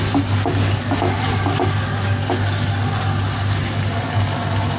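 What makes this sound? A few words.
frying pan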